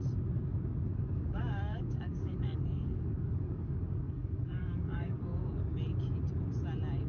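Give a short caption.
Steady low road and engine rumble of a moving car, heard from inside the cabin, with a voice faintly over it.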